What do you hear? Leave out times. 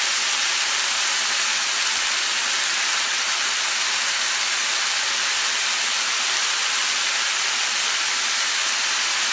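Chunks of beef and sliced onion sizzling in a hot frying pan: a steady, even hiss.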